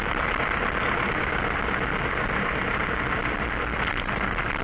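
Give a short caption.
Light aircraft's piston engine and propeller running steadily at low power as the plane rolls along the runway after landing, heard inside the cockpit as an even drone.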